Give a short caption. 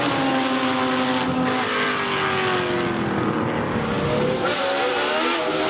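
Racing car engines running hard.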